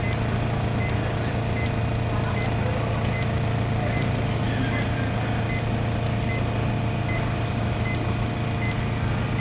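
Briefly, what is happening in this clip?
Steady low machine hum from the patient-simulator equipment.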